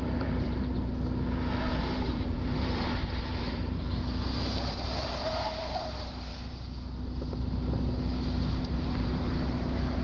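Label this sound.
electric car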